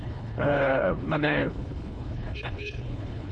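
Motorcycle engine running steadily at low road speed under a brief spoken word. About two and a half seconds in, a short vehicle horn toot sounds from the surrounding traffic.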